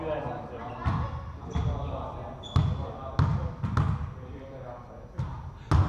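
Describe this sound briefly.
Indoor volleyball rally.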